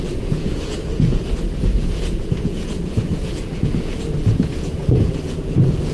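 Footsteps on a wooden deck: dull low thuds roughly every half second to a second, the last two the loudest, over a steady low rumble.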